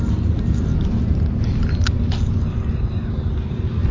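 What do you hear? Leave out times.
Steady low rumble of wind and a boat engine.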